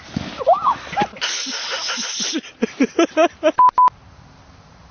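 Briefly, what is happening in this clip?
Censor bleep.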